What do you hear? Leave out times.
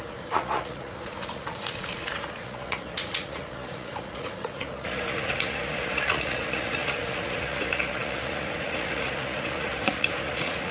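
A man eating a toasted chicken cheesesteak sandwich: chewing and wet mouth sounds over a steady hum.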